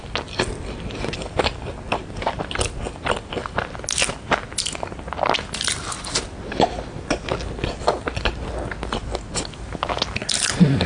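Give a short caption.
Close-miked chewing of a flaky pie manju pastry with red bean paste, the crisp layered crust giving irregular sharp crackles between softer mouth sounds.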